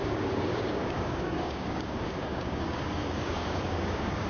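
Steady city street traffic noise.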